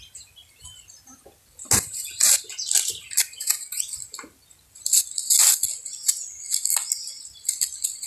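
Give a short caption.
Kittens scuffling and wrestling in dry grass and straw: scattered crackling rustles.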